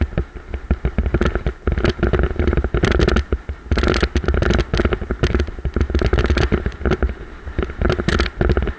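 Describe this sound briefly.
Bulla dog cart rolling fast over a bumpy dirt trail: a continuous rumble with dense rattling and knocking from the cart and camera mount jolting over the ground.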